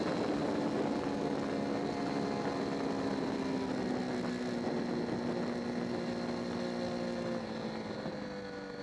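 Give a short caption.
Triumph Daytona 675's inline three-cylinder engine at speed on a race track, with wind noise. The revs climb.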